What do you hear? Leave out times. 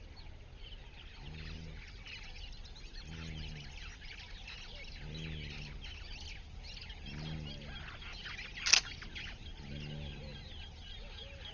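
Outdoor ambience with animal calls: a run of short high chirps.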